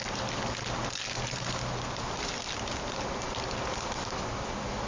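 Thin plastic bag crinkling and rustling as it is handled and opened, with a louder rustle about a second in.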